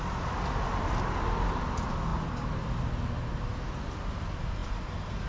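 Large Volvo diesel truck engine idling with a steady low rumble.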